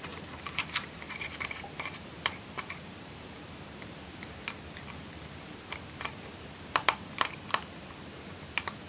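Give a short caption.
Pointed tip of small metal scissors scraping and crumbling pressed pink powder in a makeup compact.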